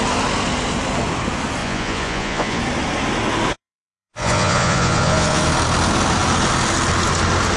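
Street traffic noise from passing cars. It breaks off for a moment about four seconds in and returns louder, with the low steady hum of a vehicle engine running close by.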